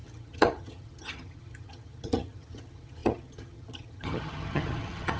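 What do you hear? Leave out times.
Kitchen prep sounds: scattered sharp taps and clicks of a knife cutting canned ham on a wooden cutting board and a spoon clinking against a glass bowl while egg and onion are mixed.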